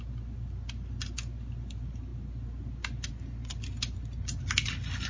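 Scattered small clicks and taps from an opened Samsung Galaxy A02s being handled with fingers and tweezers, with a short cluster of rustling scrapes about four and a half seconds in and a sharper click just before the end, over a steady low hum.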